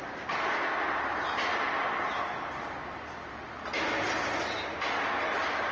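Loud, steady rushing noise of construction-site machinery in an underground shaft, jumping abruptly louder and softer several times.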